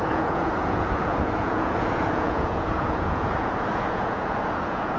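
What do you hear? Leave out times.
Road traffic passing on a dual carriageway: a steady hiss of tyres on the road, with the diesel engines of passing lorries and cars coming and going.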